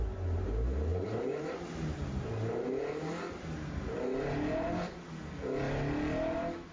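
Highly modified Toyota 4A-GE four-cylinder with 52 mm individual throttle bodies and a 3-inch exhaust, revving up on a chassis dyno: it climbs in pitch in several rising sweeps, dropping off sharply about four and a half seconds in and again near the end.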